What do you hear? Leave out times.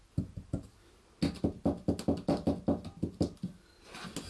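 Cast-iron coffee grinder part rubbed back and forth on sandpaper laid flat, a steady gritty scraping as its base is ground level.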